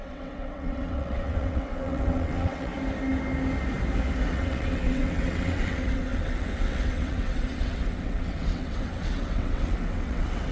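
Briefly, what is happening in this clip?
Train running past on the rails.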